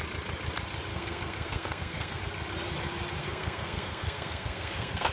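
Pickup truck engine running at low revs as the truck creeps through mud, a steady low rumble with its note rising slightly partway through.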